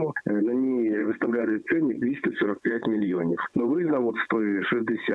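A man speaking over a telephone line, his voice thin and cut off in the highs.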